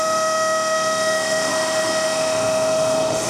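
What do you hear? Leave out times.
Hydraulic pump running with a steady whine as it drives the FG-1D Corsair's main landing gear up during a retraction test.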